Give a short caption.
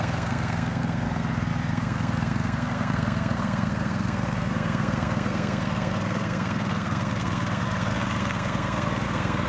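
Single-cylinder Yanmar diesel engine of a two-wheel hand tractor running steadily under load as the tractor churns through deep paddy mud.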